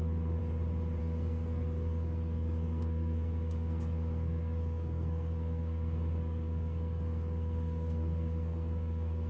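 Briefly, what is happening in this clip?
Bobcat skid steer's diesel engine running at a steady speed, heard from inside its cab: a loud, unchanging low hum with a steady whine above it.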